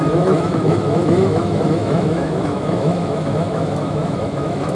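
A grid of two-stroke 125 cc underbone racing motorcycles idling and blipping their throttles together, many engine notes overlapping and wavering up and down.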